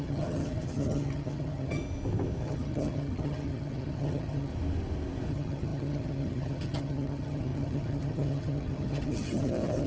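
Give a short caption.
Diesel suburban railcar running along the line, heard from inside the train.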